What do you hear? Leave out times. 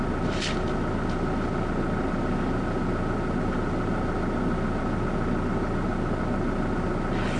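A vehicle's engine idling steadily: an even low rumble with a thin, steady high tone over it. A few short, sharp sounds break in.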